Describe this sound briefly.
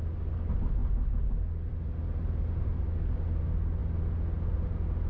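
Toyota Rush heard from inside the cabin while driving: a steady low rumble of engine and road noise, with the engine hum shifting in pitch now and then.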